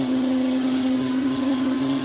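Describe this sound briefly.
Armattan Tilt FPV quadcopter's brushless motors and propellers buzzing at a steady pitch, heard through its onboard camera.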